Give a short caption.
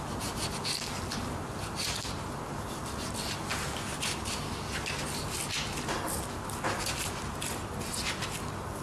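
Butcher's knife cutting and scraping through fat on a beef sirloin.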